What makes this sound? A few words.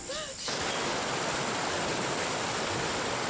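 stream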